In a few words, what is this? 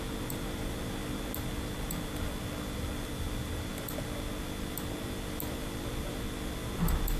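computer mouse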